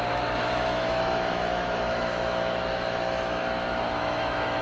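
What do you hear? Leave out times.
Class 390 Pendolino electric train running at speed as it recedes: a steady hum with a few held tones that slowly dies away.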